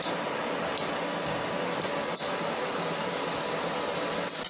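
Hot oil in a kadhai deep-frying Manchurian balls: a steady low hiss and bubbling with a few light pops. A couple of louder sharp crackles come near the end.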